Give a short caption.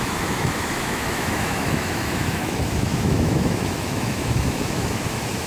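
Ocean surf breaking and washing up the beach in a steady rush.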